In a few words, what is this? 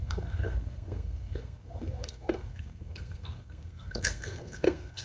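chewing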